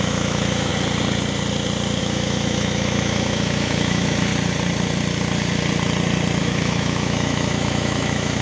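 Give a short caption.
Pressure washer running steadily while an 18-inch RIDGID surface cleaner is pushed over concrete, its spinning spray jets hissing against the slab under the hood.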